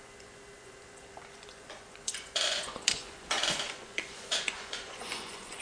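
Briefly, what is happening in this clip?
Close-miked chewing of a sushi roll: irregular soft, wet mouth clicks and smacks.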